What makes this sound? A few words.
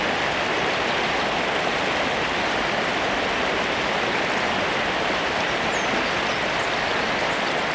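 water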